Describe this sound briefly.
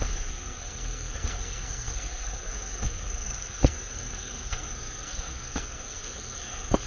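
An insect keeps up a steady, high-pitched trill over quiet woodland ambience.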